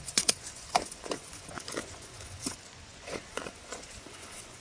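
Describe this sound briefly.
Goats browsing dry scrub at close range: faint, irregular crunches and snaps of dry twigs being bitten off and chewed.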